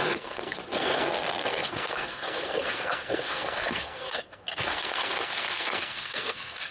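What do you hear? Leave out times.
Hands opening a taped cardboard box and handling its contents: cardboard flaps and plastic bags of building bricks crinkling and rustling, with the loose bricks clicking and rattling inside the bags as they are lifted out and spilled onto a table.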